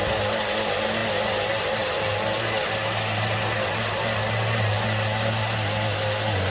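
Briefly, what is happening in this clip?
Shoulder-slung petrol brush cutter running steadily while cutting grass.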